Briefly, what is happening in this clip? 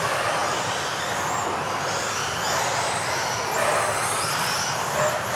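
Several electric off-road RC cars racing together, their motors whining high and rising and falling in pitch again and again as they accelerate and brake, over a steady hiss of tyres and running gear.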